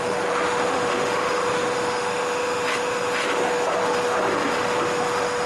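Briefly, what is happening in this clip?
Automatic vertical form-fill-seal snack packing machine with its bucket conveyor running: a steady mechanical whirr and clatter.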